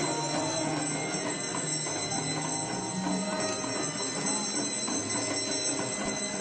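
Brass aarti bells ringing steadily without a break, over a busy mix of other sound from the ceremony and crowd.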